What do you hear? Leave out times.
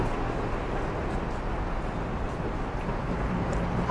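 Steady hum of city road traffic heard from an elevated walkway.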